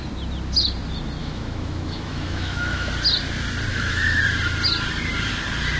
Una grabación tomada con mi dr-05x en un parque pequeño de san luis potosí